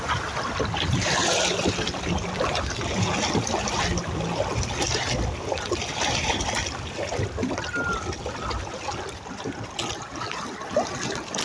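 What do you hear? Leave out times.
Water splashing and gurgling against the hull of a Hobie sailing trimaran's outrigger float as the boat sails, in irregular surges close to the microphone.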